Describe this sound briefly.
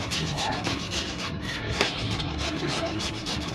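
Peeled bottle gourd grated on the fine side of a stainless-steel hand grater: repeated back-and-forth scraping strokes.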